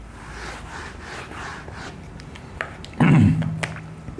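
Whiteboard duster rubbing back and forth across a whiteboard in several wiping strokes. About three seconds in there is a short vocal sound from the man, louder than the wiping.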